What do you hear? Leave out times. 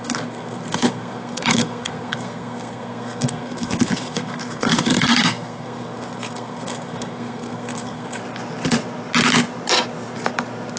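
Kitchen knife cutting corn kernels off the cob into a plastic bowl: irregular scraping strokes down the cob and sharp clicks of kernels and blade against the bowl.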